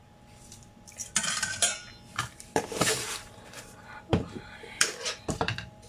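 Metal spoon stirring and scraping in a stainless steel mixing bowl of liquid chili dressing, with a run of sharp clinks against the bowl starting about a second in.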